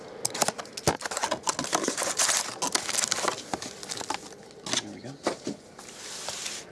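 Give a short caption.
Trading-card pack wrappers being torn open and crinkled, with rustling, scraping and clicks as the cards are pulled out and handled.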